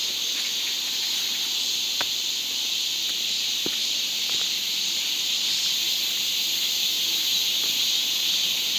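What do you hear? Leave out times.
Steady chorus of insects, an unbroken high hiss, with a few faint clicks scattered through it.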